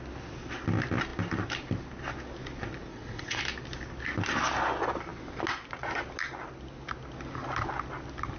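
Hand assembly of a small 3D-printed plastic robot chassis and micro servo with a tiny Phillips screwdriver: scattered light clicks, taps and rustles of plastic parts and wires, with a sharp click about five and a half seconds in and another just after.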